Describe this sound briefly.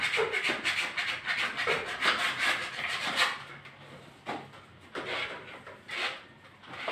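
Scraper rasping against the wall in quick repeated strokes, stripping off old wallpaper, in runs of scraping broken by short pauses.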